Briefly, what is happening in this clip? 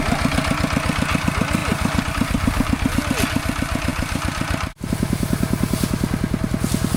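Tractor engine running steadily, its firing strokes coming as a fast, even beat.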